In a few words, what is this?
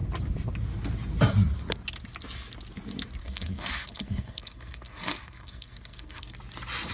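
puppy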